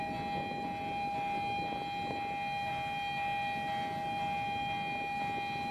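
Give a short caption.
A railway bascule bridge's warning siren sounding continuously while the span lowers. It holds a steady chord of high tones without wavering, over a rough noise underneath.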